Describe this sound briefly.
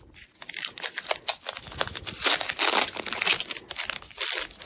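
A trading-card booster pack wrapper crinkling and tearing open by hand: a long, uneven run of crackles.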